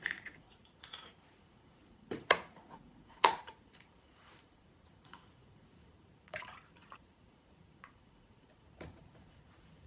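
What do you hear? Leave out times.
Scattered soft knocks and clicks of a carton and tableware being handled, with milk poured from a carton into a glass mug of coffee.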